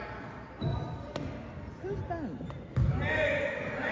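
Basketball bouncing on a hardwood gym floor, two low thumps about two seconds apart, echoing in the large hall. Voices call out around it and grow louder near the end.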